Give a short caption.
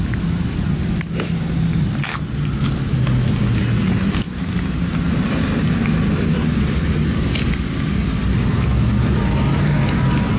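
A cat eating wet food from a metal dish close up, with scattered sharp clicks. Under it runs a steady low drone, the loudest sound throughout.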